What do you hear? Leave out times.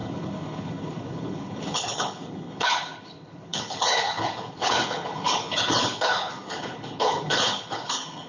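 Stainless steel dishes and pots clattering and clinking as they are set into the wire racks of a dishwasher: irregular knocks, some with a short metallic ring.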